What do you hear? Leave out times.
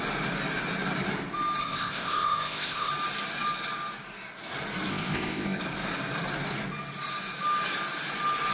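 Ride-on floor stripper running, its blade scraping and cracking up a bonded decorative gravel floor from concrete.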